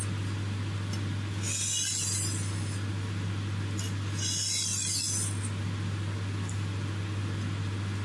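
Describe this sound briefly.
Light edge-trailing stropping strokes of a kitchen knife on an oiled sharpening stone.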